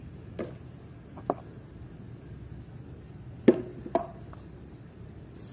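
Hollow plastic clacks of muddy toy animal figures being picked up and knocked together as they are gathered: four short knocks, two of them close together about three and a half seconds in.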